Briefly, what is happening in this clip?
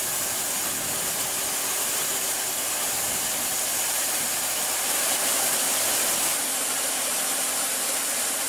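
Circular sawmill machinery running: the head saw and carriage make a steady mechanical din.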